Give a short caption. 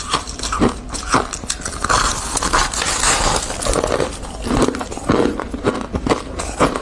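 Close-miked crunching of refrozen freezer frost, chewed and squeezed by hand, making many crisp, irregular crunches in quick succession.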